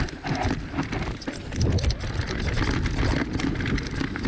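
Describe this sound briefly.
Mountain bike rolling fast down a dirt singletrack: knobbly tyres on dirt and stones, with frequent rattles and knocks from the bike over bumps and a steady rush of air on the microphone.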